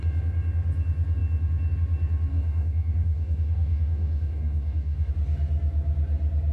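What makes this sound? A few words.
engine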